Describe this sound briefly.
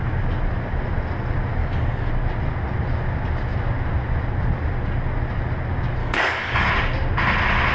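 Steady low background hum.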